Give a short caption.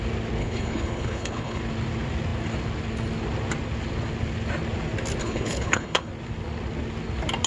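Scattered sharp metal clinks and taps of hand tools on metal while an alternator is being removed from a truck, over a steady low hum.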